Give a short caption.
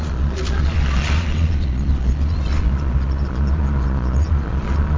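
Bus interior while driving: a steady low rumble of engine and road noise, with occasional knocks and rattles from the body.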